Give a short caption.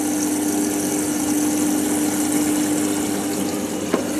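Hoover Nextra HNF6127 washing machine filling with water.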